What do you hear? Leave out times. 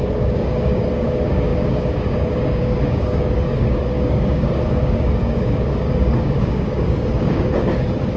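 Tokyo Metro 10000 series subway train running at speed, heard from inside the passenger car.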